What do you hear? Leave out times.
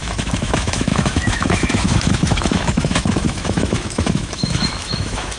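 Hoofbeats of two horses cantering loose on a sand arena.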